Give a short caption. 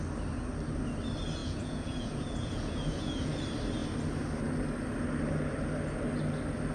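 Outdoor marsh ambience with birds chirping.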